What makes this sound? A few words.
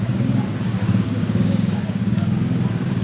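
ice shaver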